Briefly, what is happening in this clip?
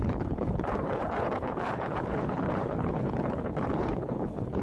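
Loud wind buffeting the microphone, a continuous rumble that swells and eases in gusts.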